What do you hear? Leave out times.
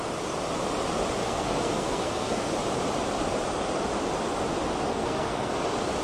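Steady rush of river water, with white water spilling over a low weir.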